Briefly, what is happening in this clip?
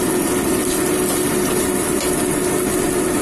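Egg omelette frying in a nonstick pan with a steady sizzle over a low hum, with a few sharp clicks and scrapes of a fork and spatula against the pan.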